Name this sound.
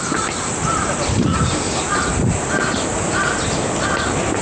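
crow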